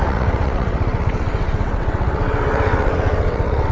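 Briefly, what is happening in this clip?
TVS Apache RR 310 motorcycle engine running steadily as the bike gets under way, a fast, even throb with road noise.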